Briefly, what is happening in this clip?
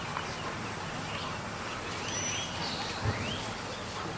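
Outdoor ambience: birds chirping now and then over a steady low rumble.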